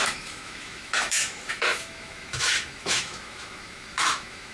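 Webley Nemesis single-stroke pneumatic air pistol firing once, a sharp crack right at the start. Then about half a dozen quieter metallic clicks and clacks from handling the pistol over the next few seconds.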